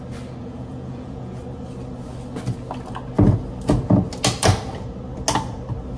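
Hard plastic clicking and knocking as a lid is worked onto a blender cup, a quick irregular run of sharp taps starting about three and a half seconds in.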